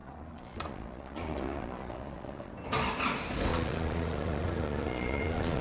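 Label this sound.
forklift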